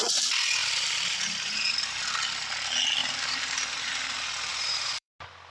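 Outdoor garden ambience: a steady hiss over a faint low hum, with a few brief faint high chirps. About five seconds in it cuts off abruptly to a quieter, steady background tone.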